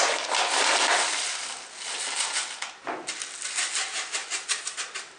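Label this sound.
powder pouring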